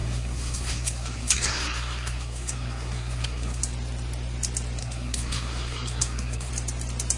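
Computer keyboard typing: light key clicks at an irregular pace as a sentence is typed, over a steady low electrical hum.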